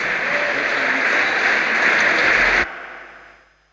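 Audience applauding in a large hall. The clapping cuts off abruptly just under three seconds in, leaving a short fading echo.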